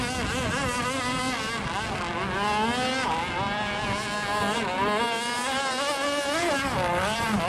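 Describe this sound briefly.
Mini speedboat's engine running hard, its pitch swinging up and down continually.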